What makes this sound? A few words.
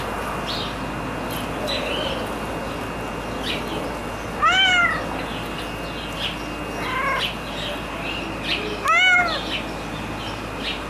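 cat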